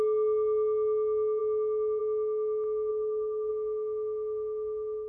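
A single struck bell tone ringing on, a steady low note with fainter higher overtones, slowly dying away and fading out near the end.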